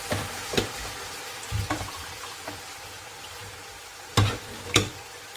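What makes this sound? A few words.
frying pan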